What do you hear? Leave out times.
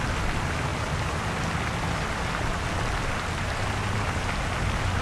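Steady city traffic ambience: a low rumble of engines under an even hiss, with small swells now and then.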